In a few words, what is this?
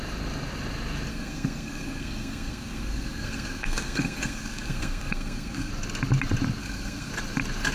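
motorcycle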